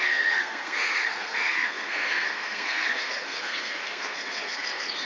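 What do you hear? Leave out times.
Several small birds singing and calling together.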